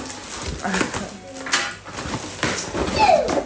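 Cardboard parcel box being pulled and torn open by hand, with rustling and scraping in several short spells. A brief falling vocal exclamation comes near the end.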